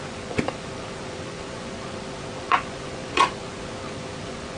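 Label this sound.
window vacuum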